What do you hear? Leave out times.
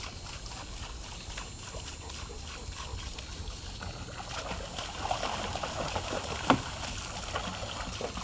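A garden hose stream trickling steadily into a plastic wading pool while a dog paws and snaps at the water, splashing it about.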